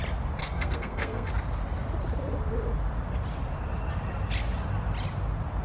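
Birds calling faintly: a few short high chirps and a low cooing, over a steady low rumble.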